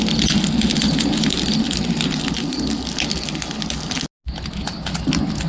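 Burning charcoal in a fire pit crackling, with scattered sharp pops over a low steady rumble. The sound drops out briefly about two-thirds of the way in, then the crackling resumes.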